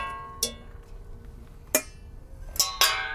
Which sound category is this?
Sound effects > Objects / House appliances